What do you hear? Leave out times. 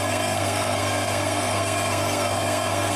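Electric vacuum pump running steadily with an even hum, pulling a vacuum on a sealed chamber.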